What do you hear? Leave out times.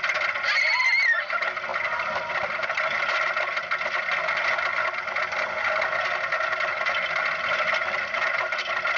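Wooden roller coaster train running at speed, with a loud continuous rattle and wheel squeal on the track.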